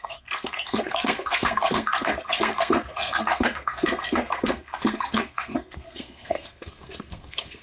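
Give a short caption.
Boxer dog licking out an empty stainless steel food bowl.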